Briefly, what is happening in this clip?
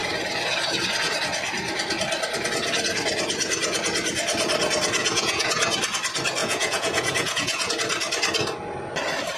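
Bowl gouge cutting a spinning wooden bowl on a wood lathe: a steady hissing cut as shavings peel off, with the lathe running underneath.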